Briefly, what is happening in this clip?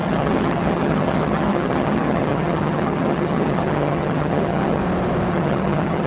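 A vehicle's engine droning at a steady cruise.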